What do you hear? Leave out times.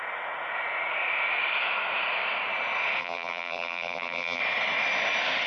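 Boeing 787 Dreamliner's jet engines passing by.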